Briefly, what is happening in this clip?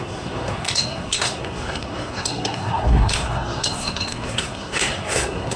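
Chopsticks clicking and tapping against a bowl several times while food is picked up and eaten, with close-up eating sounds between the clicks.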